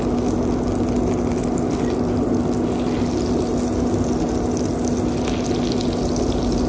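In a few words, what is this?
frying butter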